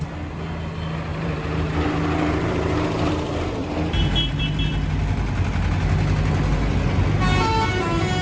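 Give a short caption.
Parade of tractors driving past, their diesel engines running and growing louder as they pass.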